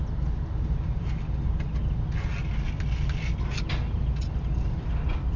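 Hands working a truck's rubber air line at the front axle, making a few short clicks and rustles, over a steady low rumble.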